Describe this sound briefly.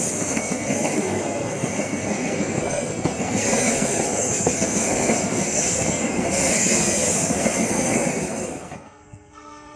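Diesel-hauled passenger train passing close.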